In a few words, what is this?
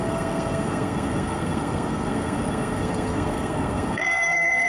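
departure bell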